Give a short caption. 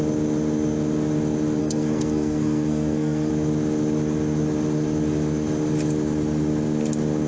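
Beechcraft King Air 90's PT6A turboprop engines running at idle, heard inside the cockpit.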